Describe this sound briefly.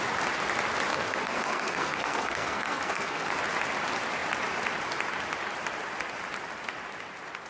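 Audience applauding.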